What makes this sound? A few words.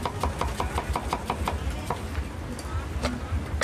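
cleaver chopping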